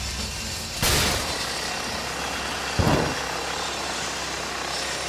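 A steady loud rumble and hiss, broken by two sudden loud bangs: one about a second in that rings on, and a deeper thud about two seconds later.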